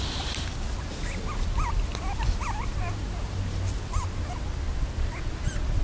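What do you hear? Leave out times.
Very young French bulldog puppies, 26 days old, making scattered short high whimpers and squeaks.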